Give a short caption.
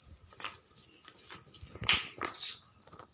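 Battery-powered toy train running around its plastic track, with a quick regular clicking and a steady high-pitched chirring throughout.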